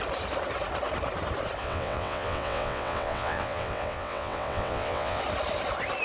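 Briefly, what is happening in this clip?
Steam-hauled passenger train running, a steady rumble of the locomotive and coaches, with people's voices mixed in.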